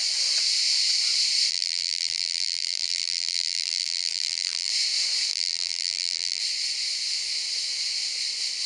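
Dense, steady chorus of cicadas in pine trees: an unbroken high-pitched shrill buzz with a slight flutter, called eerie ("unheimlich").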